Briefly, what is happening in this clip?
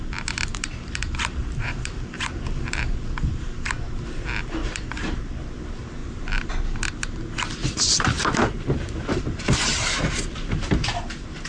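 Hands handling paper and plastic.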